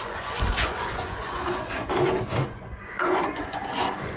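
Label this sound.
stirring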